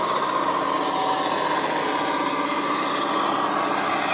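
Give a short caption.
Bachmann Class 57 model diesel's ESU LokSound decoder playing its diesel engine sound through an EM1 speaker, growing louder as the locomotive approaches.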